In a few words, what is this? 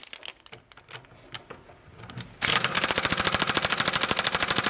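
impact wrench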